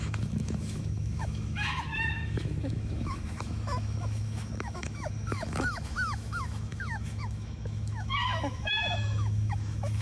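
Three-week-old Labrador puppies whimpering and squeaking: two longer high-pitched whines, about one and a half seconds in and near the end, with short squeaks between them. A steady low hum runs underneath.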